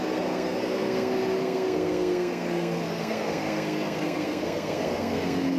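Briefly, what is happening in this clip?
Electric posho mill, a belt-driven hammer mill, running steadily as it grinds maize and cassava into flour: a loud, even mechanical din.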